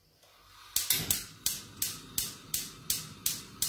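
A gas hob burner being lit: a spark igniter clicks steadily about three times a second over a soft hiss of gas.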